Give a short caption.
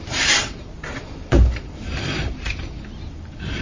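Hard plastic and metal parts of an HP Color LaserJet CP3525 fuser unit clicking and knocking as a screw is taken out and the side cover assembly is worked free and handled.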